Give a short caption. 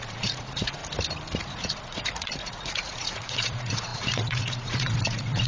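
Hoofbeats of a saddled horse moving at a brisk gait around a dirt pen: a quick, uneven run of soft strikes on the dirt footing.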